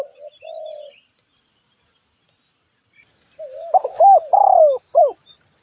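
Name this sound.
dove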